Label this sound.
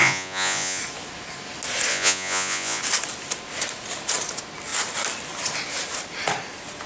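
baby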